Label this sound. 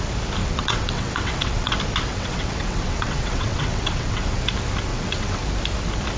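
clock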